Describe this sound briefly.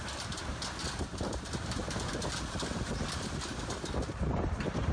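Gusty storm wind buffeting the microphone: a heavy, rumbling rush that swells and falls.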